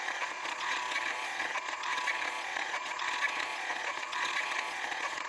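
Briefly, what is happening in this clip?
A NEJE laser engraver buzzing and whirring steadily as its stepper motors drive the laser back and forth, burning an image into wood.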